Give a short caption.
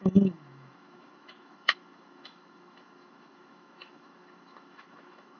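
Close-up eating sounds of someone chewing chicken.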